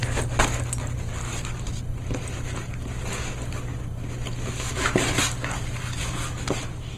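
Dog scratching and chewing at a cardboard box: irregular crackling and scraping of cardboard, over a steady low hum.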